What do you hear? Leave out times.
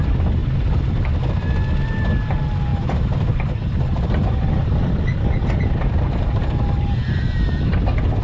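Small fishing boat's engine running with a steady low drone while the crab pot line is hauled aboard. Short high squeaks come and go over it.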